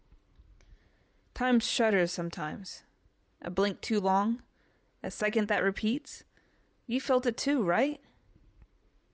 Speech > Solo speech
“Out of Sync” (sci-fi / unsettling)
A slightly paranoid, glitchy opener, ideal for eerie sci-fi or psychological horror.
mindscrew, Script, timeglitch